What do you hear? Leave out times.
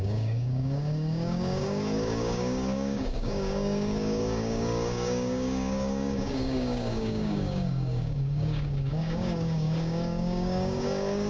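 Honda Civic VTi rally car's 1.6-litre VTEC four-cylinder engine driven hard, heard from inside the stripped cabin: the revs climb through the gears and drop away again and again as the car accelerates, shifts and brakes for corners.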